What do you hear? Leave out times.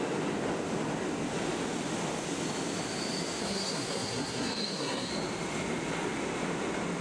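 A New York City Subway train of R68A cars pulling into a station, its cars running past on the rails with a loud, steady rumble.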